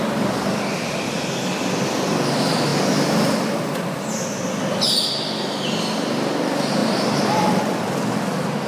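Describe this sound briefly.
Go-karts lapping an indoor track, a loud steady running noise with brief rising and falling sweeps, echoing in the enclosed concrete hall.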